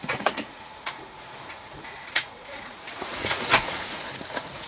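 A shrink-wrapped plastic Blu-ray case being handled: scattered light clicks of the plastic case, then, from about halfway, the plastic shrink wrap crinkling louder as it is picked at.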